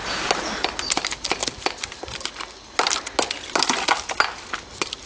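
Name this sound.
bricks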